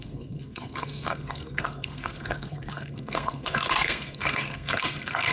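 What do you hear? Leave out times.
Pit bull biting and chewing a raw chicken quarter held out by hand: irregular wet bites and bone crunches.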